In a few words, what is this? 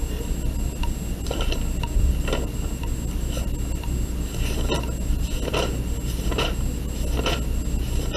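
clicks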